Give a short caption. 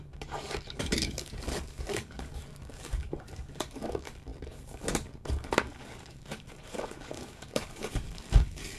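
Foil-wrapped baseball card packs being torn open and their wrappers crinkled in the hands, in irregular bursts of crackling with short pauses between.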